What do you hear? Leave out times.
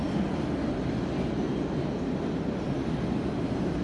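MBTA Red Line subway train pulling into an underground station and braking to a stop: steady running noise of wheels on rail.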